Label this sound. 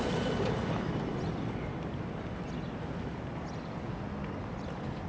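boat engine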